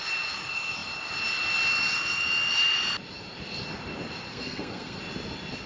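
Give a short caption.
X-47B's Pratt & Whitney F100 turbofan jet engine running on a carrier deck: a steady high whine over a rushing hiss.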